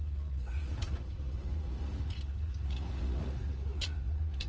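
Racing harness buckles and straps clicking and rattling a few times as the driver is strapped in, over a steady low rumble.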